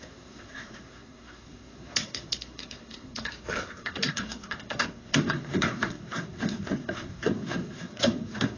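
Phillips screwdriver working out the washer drain pump's mounting screws: many small irregular clicks and light metal scrapes, starting about two seconds in after a quiet moment.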